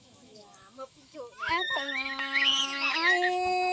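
A voice singing in a call-and-response folk duet. After a short pause it comes in about one and a half seconds in with long drawn-out notes, one held steady and then a higher one held on.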